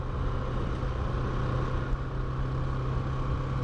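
Bajaj Pulsar 200NS single-cylinder engine running at a steady cruising speed, its hum holding one pitch, with road and wind rumble underneath.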